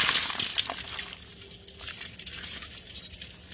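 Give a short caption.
Water sloshing and splashing as a mesh ring-net trap full of small fish, crabs and snails is shaken out into a pot.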